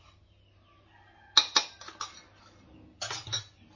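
Steel spoon and stainless-steel bowls clinking as powdered sugar is spooned out to be set aside. A quick run of about four clinks comes about halfway in, and another cluster of clinks near the end.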